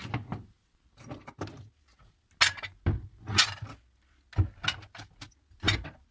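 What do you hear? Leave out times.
Kitchenware being handled inside a cupboard: a long run of knocks and clatters as a small electric appliance and bowls are moved on a wire shelf.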